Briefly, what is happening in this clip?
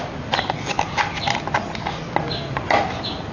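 Scissors cutting a plastic shampoo bottle.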